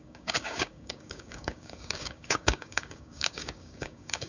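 Baseball cards being handled and slid apart: faint, irregular rustles and light ticks, with a few sharper clicks.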